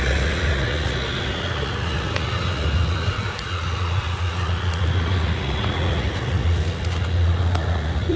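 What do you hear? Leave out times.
Business jet turbofan engines running while the jet taxis on the ramp: a steady high whine over a low rumble.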